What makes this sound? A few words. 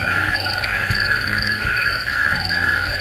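frog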